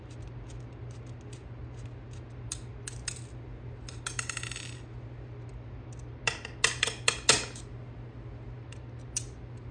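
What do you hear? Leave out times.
Small metal screws, nuts and a screwdriver clinking against the aluminium robot-arm brackets and the desk while the parts are unscrewed: scattered light clicks.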